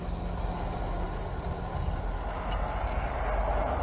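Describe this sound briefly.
Garden-railway model train, a small tank locomotive hauling coaches, running along the track.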